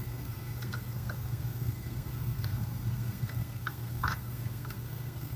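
Scattered light metallic clicks and ticks of a hex key turning a small machine screw into an electric scooter's rear wheel mounting plate, about nine irregular ticks with the loudest a little past four seconds in.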